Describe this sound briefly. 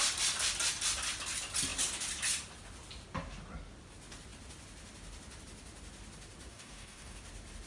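Hands rubbing and working rapidly through a man's hair and over his scalp during a head massage.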